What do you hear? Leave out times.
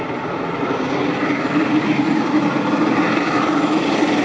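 Steam-hauled passenger train led by the three-cylinder LMS Royal Scot class 4-6-0 No. 46100: its coaches clatter past on the rails and the sound fades as the train draws away.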